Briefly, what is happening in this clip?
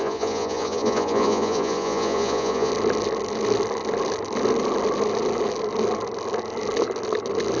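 ATV engine running steadily at low speed, with a rattle and scattered sharp knocks as it creeps over a rough, muddy trail.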